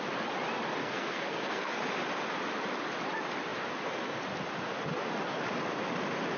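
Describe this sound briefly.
Ocean surf washing steadily on the shore, swelling a little now and then.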